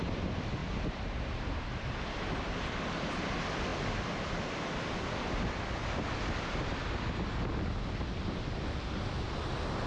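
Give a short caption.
Strong wind buffeting a GoPro microphone over the steady rush of storm surf breaking on the beach.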